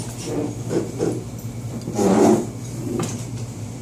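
Rustling and shuffling of fabric and handling noise as caps are put on, over a steady low hum. A brief muffled voice-like sound comes about two seconds in.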